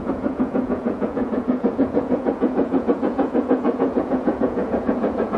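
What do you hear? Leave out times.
Steam locomotive working.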